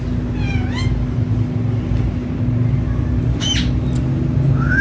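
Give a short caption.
Green ringneck parakeet squawking.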